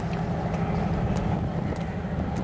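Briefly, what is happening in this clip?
An engine running steadily with a low, even hum.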